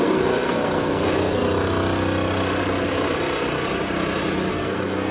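A motor running steadily: an even hum over rough mechanical noise, holding at one level.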